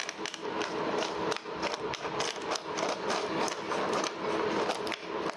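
Scissors cutting through a stiff plastic blister pack and its card backing, a quick irregular run of crunching snips and crackles, several a second.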